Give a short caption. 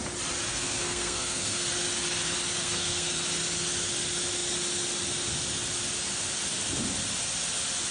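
D&S Super 5000 car wash spraying a car with high-pressure water jets: a steady hiss of spray over a constant pump hum.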